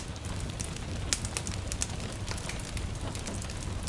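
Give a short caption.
Wood fire crackling, with irregular sharp pops over a steady low rumble, mixed with a soft hiss of light rain.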